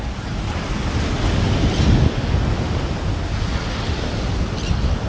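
Surf washing onto a sandy beach, with wind buffeting the microphone in a gusty low rumble.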